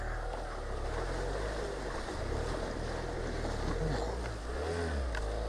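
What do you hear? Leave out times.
BMW F650GS motorcycle engine running under load through a deep stream ford.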